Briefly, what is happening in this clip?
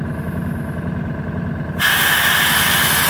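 Airbrush spraying black paint onto a miniature's base in two bursts of hissing air.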